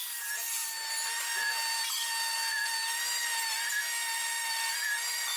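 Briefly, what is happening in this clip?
MIG welding arc on a 3-inch pipe joint, crackling and hissing with a steady high whine.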